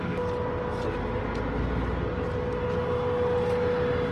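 Armored vehicle's engine running steadily with a constant whine, and a few faint clicks.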